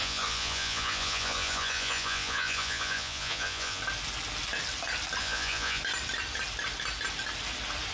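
Diced canned ham and green peas sizzling in hot oil with freshly added sauces, while a metal spatula stirs them, scraping and clicking against the pan many times over a steady hiss.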